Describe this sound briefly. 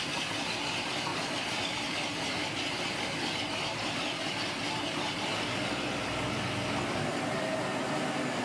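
Marine Power 5.7-litre Vortec-based V8 inboard engine (multi-port injected) just started and running on a test stand.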